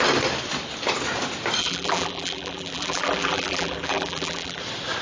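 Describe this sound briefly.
Kitchen clatter: scattered clicks and knocks of pans and utensils.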